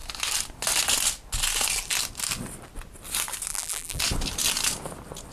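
Small clear plastic bags of diamond-painting drills crinkling as they are picked up and sorted by hand, in a run of irregular rustles.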